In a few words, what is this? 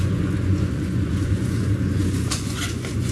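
plastic wrap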